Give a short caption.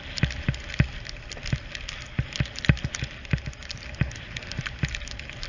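Skis sliding over snow.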